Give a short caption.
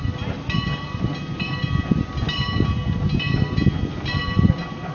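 Steam locomotive CPR 2024 running tender-first and moving off.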